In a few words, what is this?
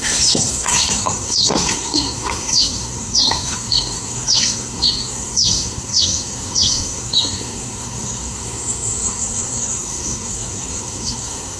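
bird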